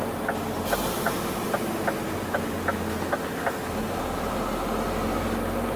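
Truck's turn-signal indicator ticking about two to three times a second over the steady hum of the engine in the cab, the ticks stopping about three and a half seconds in.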